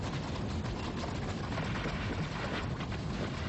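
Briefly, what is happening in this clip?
Rapid hoofbeats of animals running flat out, over a dense rushing noise, as in a cheetah's sprint after fleeing prey.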